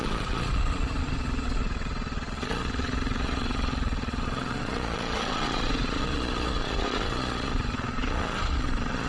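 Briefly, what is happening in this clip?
Dirt bike engine running under load, its note rising and falling with the throttle.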